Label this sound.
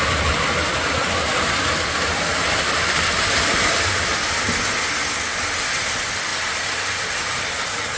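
model train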